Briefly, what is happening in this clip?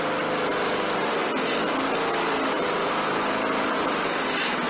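Honda GCV160 single-cylinder overhead-cam engine on a push mower running steadily, its speed rising and falling several times as the governor holds it in check. The governor has just been readjusted to cure overrevving.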